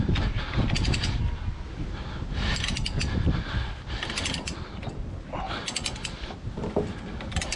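Steel tie-down chain clinking and rattling in several short bursts as its links are handled and rolled over by hand.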